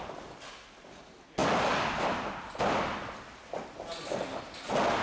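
Wrestlers' bodies slamming onto a boxing-ring floor and ropes: a sharp thud at the start, then loud crashes about one and a half seconds in, near three seconds, and near the end.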